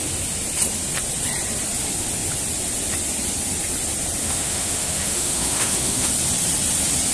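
Waterfall rushing steadily: a constant hiss of falling water, with a faint click about half a second in.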